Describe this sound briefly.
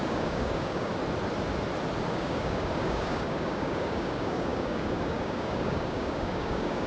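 Steady rush of large breaking ocean surf.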